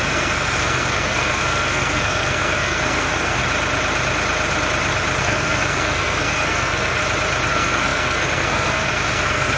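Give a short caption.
Silage baler running steadily under power, a continuous engine-and-drive drone with a steady high whine, as it packs a bale of chopped maize and wraps it in film.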